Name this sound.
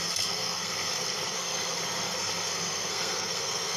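power tool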